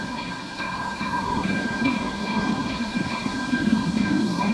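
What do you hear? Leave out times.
Double-headed Lima-built Berkshire steam locomotives on the curved balloon track.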